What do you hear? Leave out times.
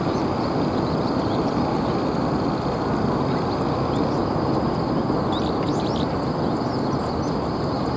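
A steady low rush of outdoor background noise.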